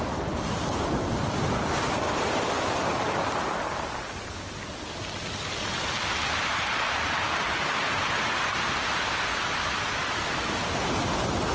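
Sea waves breaking and washing up a shingle beach. The wash swells and falls back in slow surges, three times.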